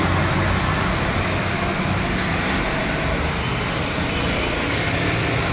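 Steady road traffic noise from a nearby main road, a continuous hum of passing engines and tyres.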